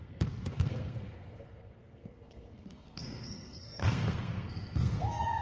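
Indoor volleyball rally: sharp slaps of the ball being hit, with a louder hit about four seconds in and another about a second later, and sneakers squeaking on the court floor, mixed with players' voices.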